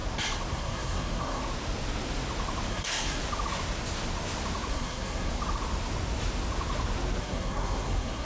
Nangang District, Taipei - Afternoon in the mountains
Afternoon in the mountains, Rode NT4+Zoom H4n
台北市 (Taipei City), 中華民國, 6 March 2012